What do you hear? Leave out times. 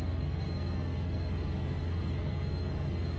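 Steady drone of a single-engine piston light aircraft's engine and propeller at cruise power, heard from inside the cabin, with a thin steady high-pitched whine above it.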